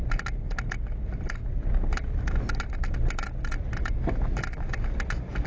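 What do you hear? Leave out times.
Car on the move heard inside the cabin: a steady low engine and road rumble, with a dense, irregular clicking rattle over it.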